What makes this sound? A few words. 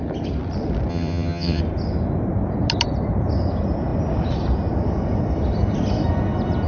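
background noise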